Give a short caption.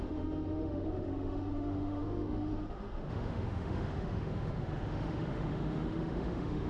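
Suzuki Raider 150 single-cylinder motorcycle engine running under way, with wind rush on the helmet-mounted microphone.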